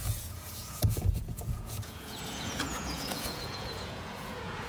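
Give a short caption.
A uPVC window sash being pushed open.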